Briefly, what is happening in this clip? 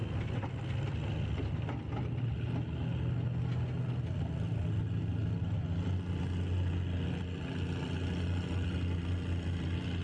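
Antique Oliver tractor's engine working hard under steady load as it pulls a weight-transfer sled, holding a nearly constant pitch.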